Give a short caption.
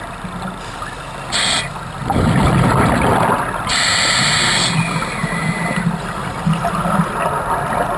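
Scuba diver breathing through a regulator underwater.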